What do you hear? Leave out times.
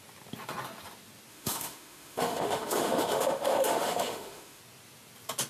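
Plastic model-kit sprues being handled and swapped: rattling, rustling and clicking of the light injection-moulded plastic.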